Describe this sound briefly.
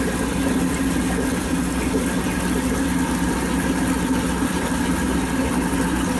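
Aquarium pump humming steadily: a low drone with a fainter, higher buzz over it.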